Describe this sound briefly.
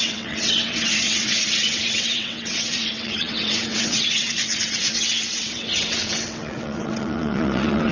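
A flock of budgerigars chattering and warbling continuously in dense, overlapping high chirps, over a steady low hum.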